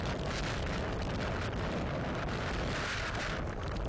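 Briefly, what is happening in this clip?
Loud, steady wind buffeting on a bicycle-mounted camera's microphone at racing speed, close to clipping, with irregular gusty surges.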